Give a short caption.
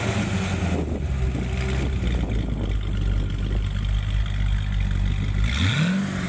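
The 7.0-litre LS7 V8 of a 2008 Corvette Z06 with an aftermarket performance camshaft, heard at its quad exhaust tips.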